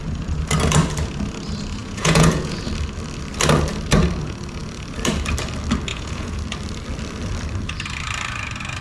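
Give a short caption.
A bicycle drivetrain is turned by hand while being shifted through the gears, its chain freshly lubricated. The chain runs over the rear cassette, broken by many irregular sharp clicks from the shifting and the ratcheting rear hub.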